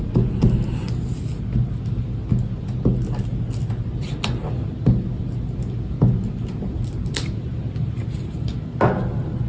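Scissors cutting paper: scattered short, sharp snips with light paper rustling, the loudest near the end.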